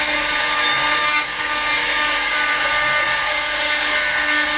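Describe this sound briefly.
Spindles of a multi-head 4-axis CNC wood router running with a steady whine of several held tones while the cutters carve wooden blanks on the rotary axis, over a constant rough cutting noise.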